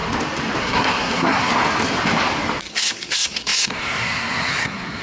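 A cloth rubbing and wiping a car's leather armrest. About three seconds in, three short, loud hisses come in quick succession.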